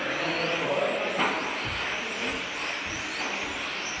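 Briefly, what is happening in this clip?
1/10-scale electric RC touring cars with 17.5-turn brushless motors racing, their high motor whine rising and falling as they accelerate and brake through the bends.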